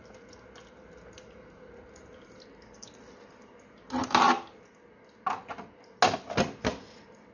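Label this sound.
pouring water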